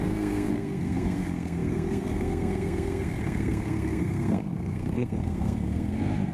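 Trail bike engine revving up and down, its pitch rising and falling as the throttle is opened and closed.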